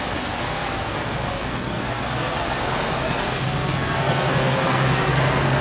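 Steady hiss of falling rain, with a steady low hum underneath; it swells a little toward the middle.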